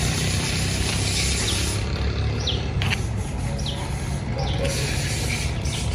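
Outdoor background noise: a steady low rumble under a faint hiss, with a few short, thin high chirps around the middle.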